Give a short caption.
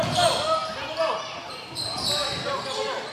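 Youth basketball game in a gym: spectators shouting and talking, a basketball bouncing on the hardwood floor, and all of it echoing in the large hall.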